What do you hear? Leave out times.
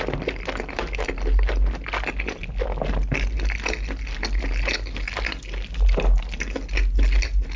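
A person biting and chewing a barbecue-glazed grilled chicken leg dipped in cheese sauce, close to the microphone: a dense, uneven run of small mouth clicks and bites.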